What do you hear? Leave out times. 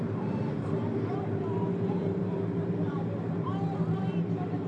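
A pack of Six Shooters compact race cars running together at pace speed: a steady, even drone of several engines, with no revving or sudden changes.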